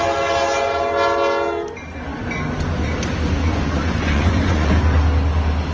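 Diesel freight locomotive's air horn sounding a loud chord that cuts off about two seconds in. Then the lead locomotives pass close by, with a heavy low engine rumble and wheels clicking on the rails.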